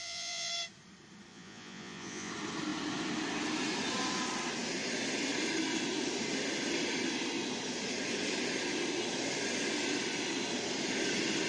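ChS4t electric locomotive sounds one short, high horn blast about a second long, then the passenger train passes close by: the noise of its locomotive and coaches running on the rails builds up, holds loud, and begins to fade near the end.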